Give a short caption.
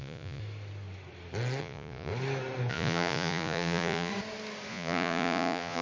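Ford Escort Mk2 rally car engine revving hard, its pitch climbing and dropping again and again through gear changes, over several separate passes cut one after another.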